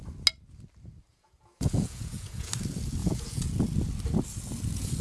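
Barbecue-sauced squirrel pieces sizzling and crackling on a charcoal grill, the sauce caramelising, with wind rumbling on the microphone. The sound comes in about two seconds in after a near-silent gap.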